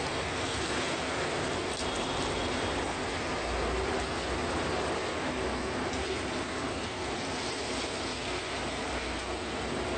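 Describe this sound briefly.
Hot oil sizzling steadily in a frying pan as coated pieces of food are laid in and fried.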